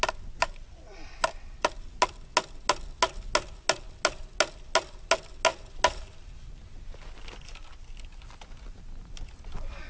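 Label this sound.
hammer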